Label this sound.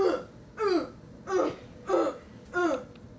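voice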